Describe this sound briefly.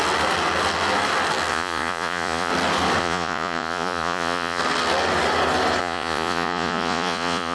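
Several kart cross buggy engines running hard on a dirt track, their pitch wavering up and down as the drivers accelerate and lift off through the turns.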